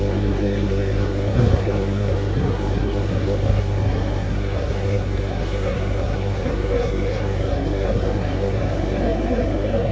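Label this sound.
room hum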